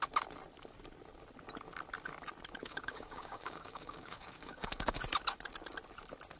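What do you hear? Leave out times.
Bats squeaking and chattering.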